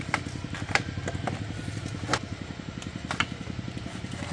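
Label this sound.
bamboo slats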